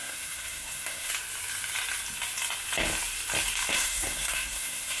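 Shredded boiled chicken sizzling in a wok of frying spice paste as a spatula stirs it in, with a run of spatula scrapes and knocks against the pan about three seconds in.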